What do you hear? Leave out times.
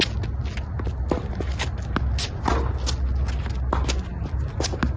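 Tennis groundstroke rally on an outdoor hard court: sharp pops of a racket striking the ball.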